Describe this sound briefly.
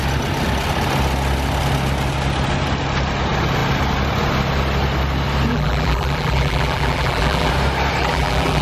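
Farm tractors driving past one after another, their engines running in a steady low hum.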